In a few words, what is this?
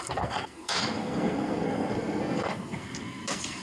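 water pouring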